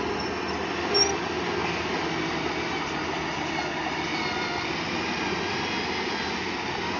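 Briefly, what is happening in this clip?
Heavy diesel machinery working, most likely a bulldozer: a low engine hum.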